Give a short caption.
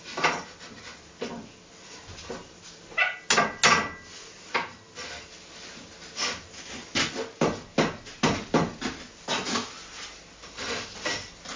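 Hammer knocking on steel acrow props.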